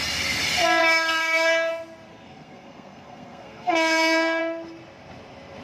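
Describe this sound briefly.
An Indian Railways WAP-7 electric locomotive sounding its air horn as it arrives.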